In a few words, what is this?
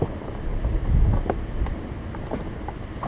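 wind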